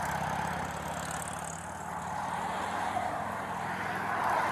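Traffic passing close by on a busy multi-lane road, with a low engine hum that fades about three seconds in and a passing vehicle rising louder near the end.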